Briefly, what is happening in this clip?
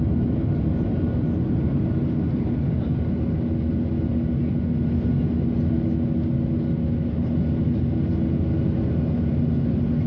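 Cabin noise inside a Boeing 737 climbing out after take-off: the steady drone of the jet engines and rushing airflow, with a constant low hum running under it.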